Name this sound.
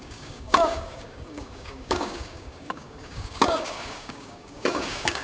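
tennis ball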